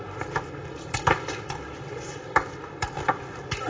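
Table tennis rally: the ball ticking off the rackets and the table in a quick, irregular series of sharp clicks, a few every second.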